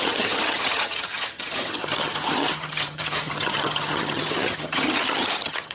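Crumpled paper stuffing crinkling and rustling as it is pulled out of a leather purse, a continuous crackle that gets a little louder near the end.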